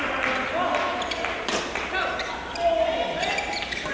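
Badminton rally: rackets striking the shuttlecock in a few sharp cracks, the loudest a little under two seconds in, with players' footwork on the court.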